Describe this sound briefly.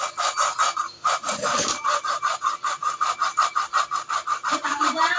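Engine valve being lapped into its seat in a cylinder head: a quiet, rapid, even gritty rasping as the valve is twisted back and forth.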